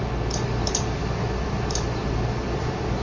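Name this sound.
mouse click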